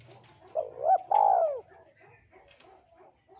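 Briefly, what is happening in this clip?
Male spotted dove cooing its call to a rival male.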